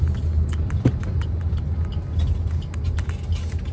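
Low, steady rumble of a car's engine and road noise heard from inside the cabin while driving, with scattered light clicks and rattles.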